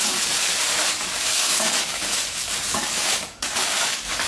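Aluminium foil crinkling and rustling as it is folded and pressed tight around a cooked roast, with a brief lull about three and a half seconds in.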